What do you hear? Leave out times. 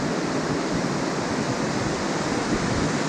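Waterfall: falling water rushing steadily and evenly.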